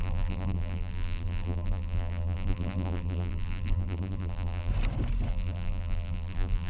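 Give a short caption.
Bicycle tyres rolling over a gravel path, with a constant crunching crackle of small stones, and wind rumbling on the microphone from the riding speed.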